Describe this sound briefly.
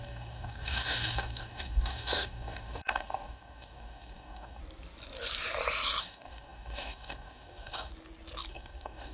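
A person biting and chewing crunchy food, with several short bursts of crunching and quieter chewing between them.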